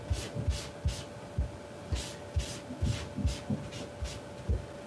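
Foam ink blending tool dabbing and swirling ink through a plastic stencil onto paper: faint, soft taps with a brief swish, about two a second.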